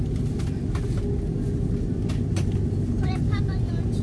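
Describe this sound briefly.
Steady low rumble and hum of a jet airliner's cabin as the plane taxis slowly, with a few faint clicks and faint voices in the background.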